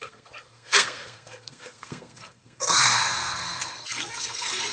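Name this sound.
water pouring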